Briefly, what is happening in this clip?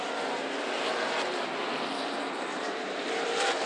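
NASCAR K&N Pro Series stock cars' V8 engines running at racing speed on a short oval. The engine note rises and falls in repeated swells as the cars go around the track.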